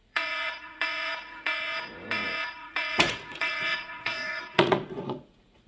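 Smartphone alarm going off: a buzzy beep repeating about every two-thirds of a second, joined from about halfway by sharp knocks and handling noise as the phone is grabbed.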